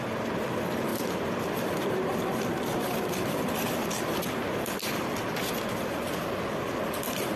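Scissors cutting newspaper: several short, sharp snips of the blades with paper rustling, over a steady background hiss.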